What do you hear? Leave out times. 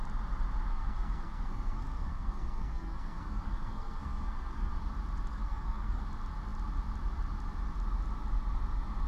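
Light aircraft's piston engine and propeller droning steadily at cruise power, heard from the cockpit.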